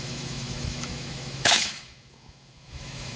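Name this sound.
air rifle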